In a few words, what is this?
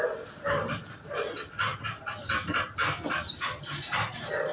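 dog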